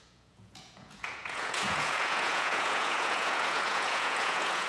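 Audience applause: a few scattered claps about a second in, quickly swelling into full, steady applause.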